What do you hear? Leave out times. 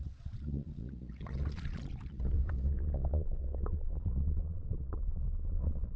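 Splashing and rustling as a camera is lowered into shallow river water.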